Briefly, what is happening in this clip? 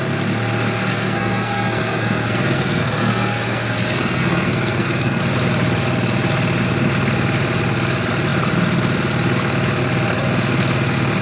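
Outboard motor running steadily, pushing the boat under way.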